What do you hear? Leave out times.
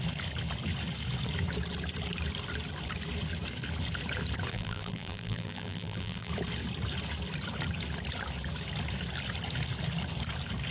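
Steady trickle of running water with a low hum underneath.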